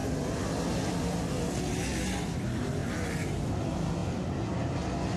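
Sprintcars' V8 engines racing on a dirt oval, several cars running at once in a loud, steady din.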